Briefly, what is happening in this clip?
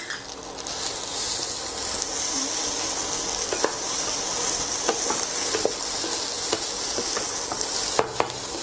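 Fried rice sizzling in a non-stick pan while a wooden spatula stirs and scrapes through it, with scattered light knocks of the spatula against the pan.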